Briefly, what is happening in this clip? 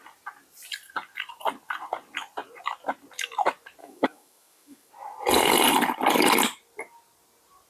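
A person eating pork jjageuli stew, close-miked: chewing with many small wet clicks and smacks.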